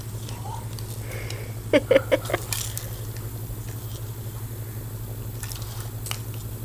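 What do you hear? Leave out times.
Teething baby mouthing and chewing a plastic toy: soft chewing and small plastic clicks.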